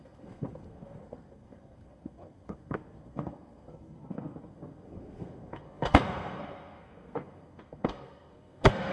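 Sheet-metal workpiece knocking and clanging against a manual bending machine as it is handled and set in place: a run of small metallic knocks, then two loud clangs about five and a half and eight and a half seconds in, each ringing out for a second or two.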